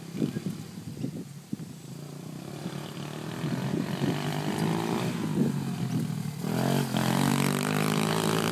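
125cc four-stroke quad bike engine revving unevenly as it drives toward the listener, getting steadily louder. It is loudest near the end, when it turns hard close by, throwing up dirt.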